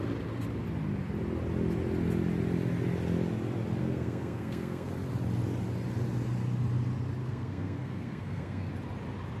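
Engine of a red songthaew, a pickup-truck taxi, running close by as it pulls up, its pitch shifting a little, over the noise of street traffic.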